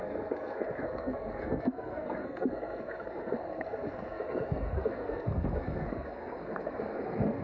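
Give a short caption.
Muffled underwater water noise picked up by a submerged camera: a steady churning rush.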